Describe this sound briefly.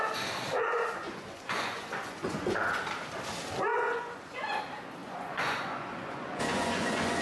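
Several dogs barking and yipping in short separate calls.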